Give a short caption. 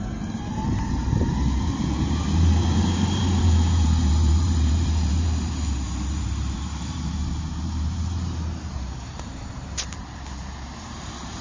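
Front-loader garbage truck's natural-gas engine pulling away with a rising whine.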